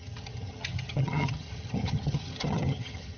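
Microphone handling noise: a string of irregular knocks and rubs as the handheld and lectern gooseneck microphones are handled and adjusted, loudest about a second in.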